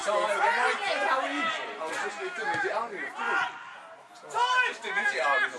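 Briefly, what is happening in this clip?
Men's voices shouting and calling over one another, from football spectators and players during open play.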